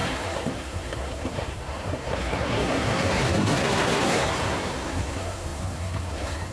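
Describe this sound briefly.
Small waves washing up on a sandy beach.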